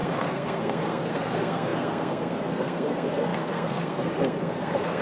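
Steady rushing outdoor background noise, with faint scattered distant sounds over it.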